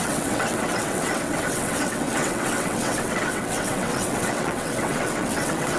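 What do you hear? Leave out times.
Steam crane locomotive 1064 working under steam: a steady hiss of steam over a fast, even clatter from its engine and running gear, continuous and unbroken.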